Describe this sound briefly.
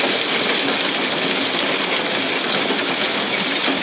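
Hailstones pelting a lawn and patio: a dense, steady clatter of countless small hits.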